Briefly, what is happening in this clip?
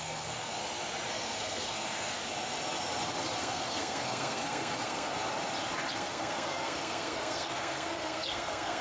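Jet engines of a Boeing 737 running steadily as the airliner taxis and lines up on the runway.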